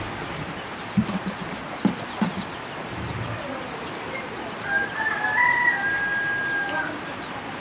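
A rooster crows once: a long call that starts about four and a half seconds in and lasts about two seconds. A few short knocks come earlier.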